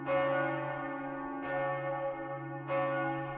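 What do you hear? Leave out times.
Large bronze church bell swung for ringing, heard close up in the belfry.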